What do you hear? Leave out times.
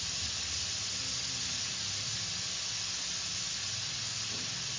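Freshly added chopped onions sizzling in hot oil in a kadai, tempered with mustard seeds and cumin, a steady frying hiss.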